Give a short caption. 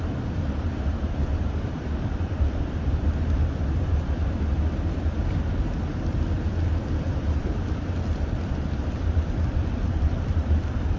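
Steady low rumble of a car driving on a wet road, heard from inside the cabin, with an even hiss of tyres on water.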